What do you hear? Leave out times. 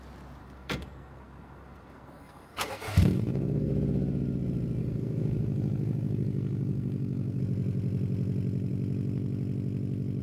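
2002 Subaru WRX's turbocharged 2.0-litre flat-four starting through a 3-inch Invidia turbo-back exhaust with downpipe.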